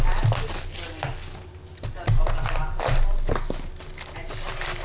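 Trading card packs and box being handled and opened: faint crinkling and tearing of wrappers with scattered sharp clicks, the loudest about two and a half and four and a half seconds in.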